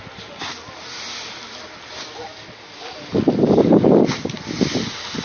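Straw rustling faintly as it is pitched with a pitchfork, then wind buffeting the microphone in a loud low gust a little under three and a half seconds in, with smaller gusts just after.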